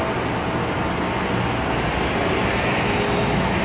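Steady outdoor background noise: an even, low rush with a few faint steady tones and no distinct events.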